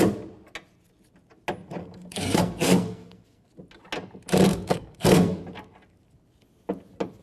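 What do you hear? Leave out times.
Cordless Milwaukee driver with a socket extension running in short bursts as it snugs down the bolts in a car door.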